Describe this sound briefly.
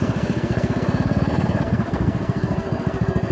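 Small motorcycle engine running steadily as the bike rides along.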